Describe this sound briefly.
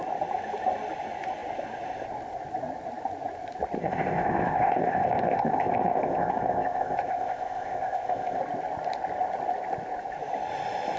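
A scuba diver's breathing heard underwater.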